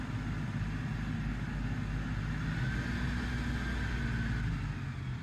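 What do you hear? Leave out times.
Compact tractor engine running steadily as the tractor drives away.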